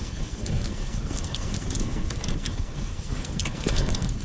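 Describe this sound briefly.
Mountain bike ridden along a dirt trail: a steady low rumble of tyres and wind on the microphone, with frequent sharp clicks and rattles from the bike going over the trail.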